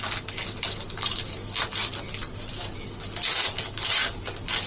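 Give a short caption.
Foil wrapper of a Panini Spectra trading card pack crinkling and tearing as it is pulled open by hand.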